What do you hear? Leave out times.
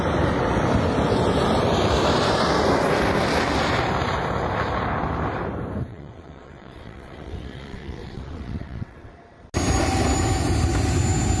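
Jet engine on a drag-racing buggy.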